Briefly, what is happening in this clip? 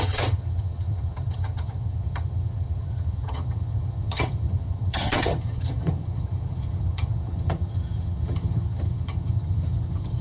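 Irregular sharp clicks and clacks of hand tools and small metal parts as the cover and its nuts are fitted back onto a Stihl S10 chainsaw, a few of them much louder than the rest, over a steady low hum.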